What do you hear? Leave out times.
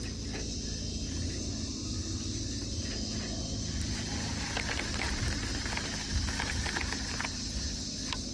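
Steady chorus of insects.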